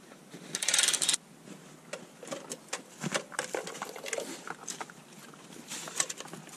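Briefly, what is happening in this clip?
Irregular clicks, taps and knocks of a chainsaw and a plastic fuel can being handled in the snow.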